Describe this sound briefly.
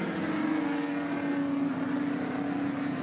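A pack of classic sports racing cars passing at speed one after another, their engines revving up and dropping away in turn so that several engine notes overlap throughout.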